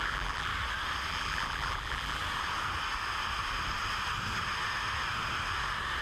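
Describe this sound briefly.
Freefall wind rushing over a GoPro camera's microphone: loud, steady wind noise.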